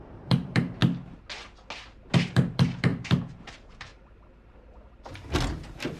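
Knuckles knocking on a wooden apartment front door: several quick groups of sharp raps over about three and a half seconds. Near the end comes one heavier, deeper thump as the door is pulled open.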